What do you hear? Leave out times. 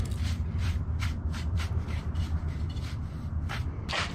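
A paintbrush swept over slate tile in quick, repeated, irregular strokes, brushing dust out of the tile joints to get them ready for grout. A steady low hum runs underneath.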